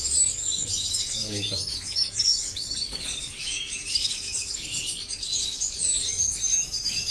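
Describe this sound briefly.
Small cage finches in an aviary chirping and twittering continuously, with many high, short calls overlapping.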